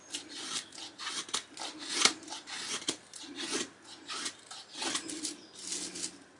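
Mora 510 carbon steel knife shaving curls off a stick to make a feather stick: a string of short scraping strokes, about one or two a second, the sharpest one about two seconds in.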